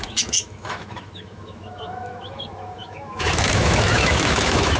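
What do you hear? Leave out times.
Budgerigars chirping and chattering, short repeated calls.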